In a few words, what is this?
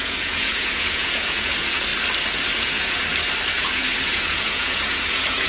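water tap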